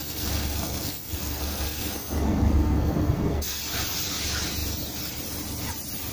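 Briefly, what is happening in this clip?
DeVilbiss GTi Pro Lite spray gun hissing as it sprays matt clear coat.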